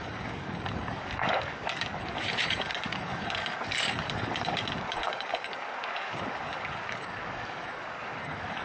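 Mountain e-bike rolling over a rough dirt trail: irregular clusters of sharp clicks and rattles from the bike jolting over stones and ruts, over a low rumble of tyres on dirt.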